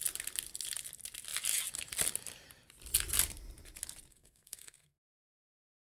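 Clear plastic wrapper of a trading card pack being torn open and crinkled, crackling in uneven spurts, then stopping abruptly about four and a half seconds in.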